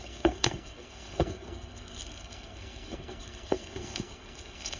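Hands handling plastic-wrapped contents in a cardboard box, with light crinkling and a few small knocks, the clearest about half a second in and about one and a half seconds in.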